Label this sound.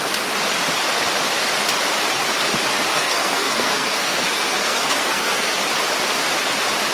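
stream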